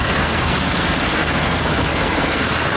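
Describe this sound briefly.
Sikorsky Black Hawk helicopter hovering.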